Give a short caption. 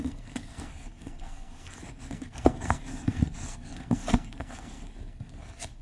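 Packing tape being cut and torn off a taped cardboard parcel, with rustling, scraping and irregular knocks as the box is handled and turned over.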